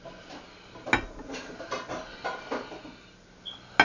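Light scattered clicks and soft, moist handling sounds of food being handled over a plate. One sharper knock comes about a second in.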